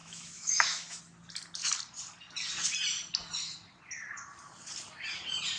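High-pitched squeaks and chirps from young long-tailed macaques, with rustling in dry leaf litter. One call falls in pitch about three and a half seconds in.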